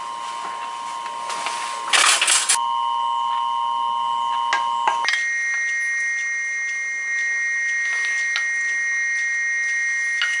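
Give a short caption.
Light clicks and taps of food and utensils being set onto a plate.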